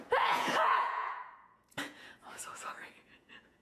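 A woman's loud, breathy vocal exclamation without words, trailing off after about a second and a half, followed by a sharp click about two seconds in and faint handling sounds.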